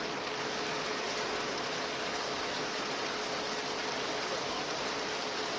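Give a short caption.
Six-spindle Cone automatic lathe running under cut, cutting oil gushing and splashing over the tools and work, a steady loud machine noise with a constant hum.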